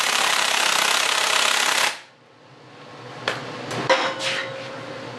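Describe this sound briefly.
A 3/4-inch air impact wrench hammering steadily on the big endcap bolts of a hydraulic cylinder, bolts too tight for a half-inch impact wrench to break loose.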